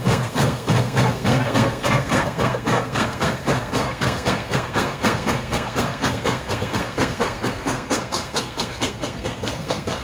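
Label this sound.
steam locomotive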